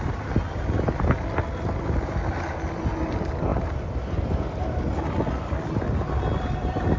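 Wind buffeting the microphone over the low, steady running of a boat under way on the water.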